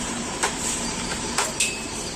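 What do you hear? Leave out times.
Scattered clicks and knocks of hard plastic wardrobe parts being handled and fitted together, over a steady low hum.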